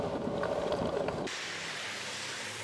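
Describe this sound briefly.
Street noise picked up by a camera on a moving bicycle: wind on the microphone and road noise, with motor traffic passing and scattered light clicks and rattles. The sound changes abruptly a few times, as between joined clips, and is quieter in two short stretches where an engine's pitch rises and falls.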